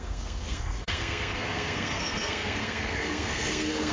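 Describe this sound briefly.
A low rumble.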